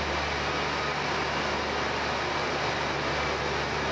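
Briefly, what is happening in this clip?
Diesel engine of a KiHa 48 railcar running steadily, a loud even mechanical noise over a low hum.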